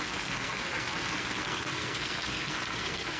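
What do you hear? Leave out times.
Sheer descent waterfalls pouring into a swimming pool.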